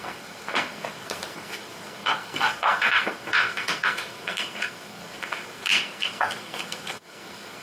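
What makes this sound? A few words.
plastic toy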